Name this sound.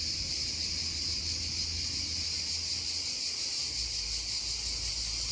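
cicada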